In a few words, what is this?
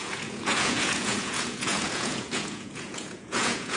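plastic bag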